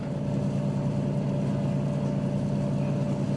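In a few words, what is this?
engine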